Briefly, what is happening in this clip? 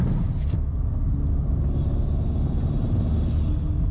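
Turbocharged 2.0-litre four-cylinder of an 8Y Audi S3 cruising under light throttle, heard from inside the cabin, with steady intake induction noise from a velocity-stack intake.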